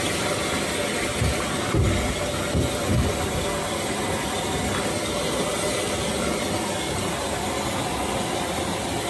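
Bathtub faucet running, its stream pouring into the partly filled tub with a steady hiss of splashing water. A few dull low thumps come about one and a half to two and a half seconds in.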